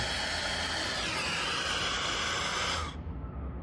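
Handheld blowtorch flame hissing steadily while it heats and solders the pinched-off end of a copper refrigerant line shut. The hiss cuts off suddenly about three seconds in as the torch is shut off.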